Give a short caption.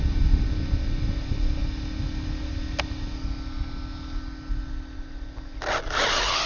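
Wind buffeting the microphone.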